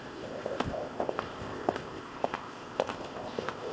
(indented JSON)
{
  "title": "Barfüßerstraße, Göttingen, Germany - Sound of footfalls",
  "date": "2020-08-30 15:15:00",
  "description": "Recorder: SONY IC recorder ICD-PX333\nfootfalls, laughter, wind blowing leaves, etc.",
  "latitude": "51.53",
  "longitude": "9.94",
  "altitude": "156",
  "timezone": "Europe/Berlin"
}